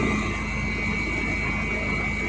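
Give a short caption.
Helicopter in flight heard from inside the cabin: a steady drone of rotor and engine, with a constant low hum and a thin high whine.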